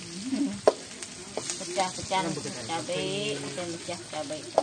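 Metal spatula stirring and scraping in a black wok while chopped aromatics sizzle in hot oil over a wood fire, with a few sharp clanks of the spatula against the pan, about a second in and near the end.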